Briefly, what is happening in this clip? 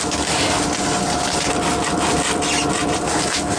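Foil-faced foam heat-reflective insulation sheet crinkling and crackling as it is handled and pressed onto a van's metal wall.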